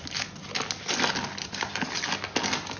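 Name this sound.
paper wrapper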